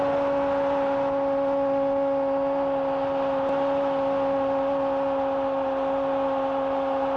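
Football commentator's goal cry: one long 'gooool' held on a single unbroken pitch, over a crowd cheering in the stadium.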